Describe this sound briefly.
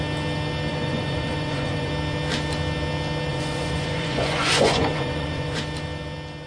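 Steady low electrical mains hum with its overtones.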